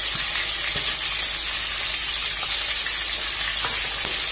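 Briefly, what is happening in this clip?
Masala-marinated chicken drumsticks sizzling steadily as they shallow-fry in oil in a non-stick wok, with a few faint clicks scattered through.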